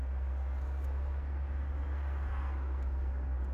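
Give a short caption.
Volvo 940 turbo's turbocharged four-cylinder engine and road noise heard from inside the cabin as the car pulls away and drives on, the low engine note shifting in pitch several times.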